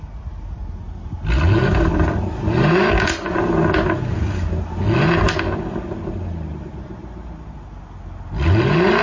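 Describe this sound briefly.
2016 Jaguar F-Type R's supercharged 5.0-litre V8 blipped through its quad exhaust while standing still.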